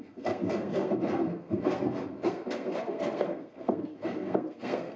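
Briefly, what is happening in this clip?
Plywood canoe hull being abraded by hand, a small tool rubbed rapidly back and forth along the wooden edge with a rasping sound.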